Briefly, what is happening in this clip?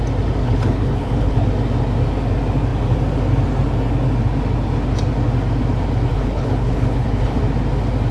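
Egg rolls shallow-frying in oil in a nonstick pan: a steady sizzle over a low hum, with a few faint clicks from tongs and a spatula.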